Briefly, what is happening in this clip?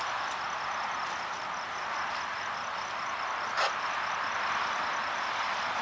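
Night insects (crickets) chirping in a fast, even pulse over a steady hiss.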